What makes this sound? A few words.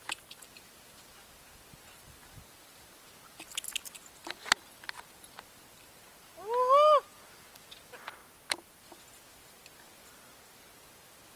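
dog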